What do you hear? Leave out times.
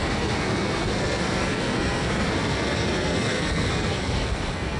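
Pacific Ocean surf breaking and washing ashore: a steady wash of water noise with a deep rumble, swelling with several louder surges of breaking waves.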